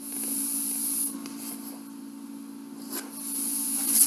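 Pages of a picture book being turned and the book handled: paper rubbing and rustling in two stretches of about a second each, over a steady low hum.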